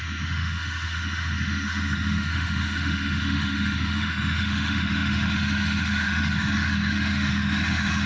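Sonalika DI-50 RX Supreme tractor's diesel engine running steadily while pulling a tillage implement across a field. It grows gradually louder as the tractor comes closer.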